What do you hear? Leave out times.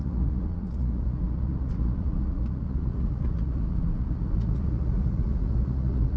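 Steady low rumble inside the cabin of a 2021 Perodua Ativa 1.0 Turbo while driving: road and engine noise, with a few faint ticks.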